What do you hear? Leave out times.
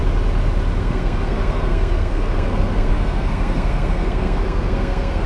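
Heavy farm machinery engine running steadily, a continuous mechanical drone with a low hum and no breaks.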